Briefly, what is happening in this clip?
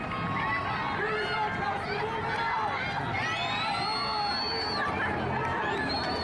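Track-meet crowd cheering and shouting encouragement to runners in an 800 m race, many voices overlapping.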